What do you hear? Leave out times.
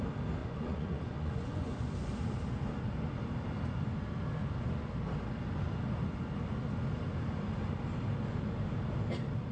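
Chicago 'L' train car in motion, heard from inside: a steady, loud rumble of the wheels on the rails and the car body.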